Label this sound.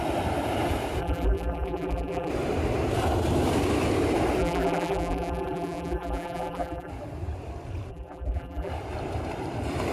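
surf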